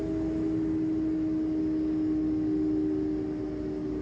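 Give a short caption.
Electric commuter train running, heard from the driver's cab: a steady rumble of wheels on rail, a few single knocks from the track, and a traction-motor whine that glides slowly down in pitch as the train slows.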